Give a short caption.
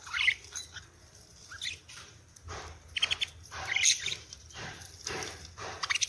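Budgerigars give a few short chirps.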